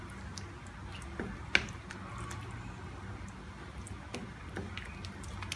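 Thick vegetable stew in a pan, with scattered wet pops and squelches over a low steady hum. The sharpest is a click about one and a half seconds in.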